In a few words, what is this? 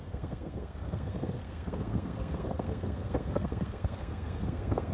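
wind noise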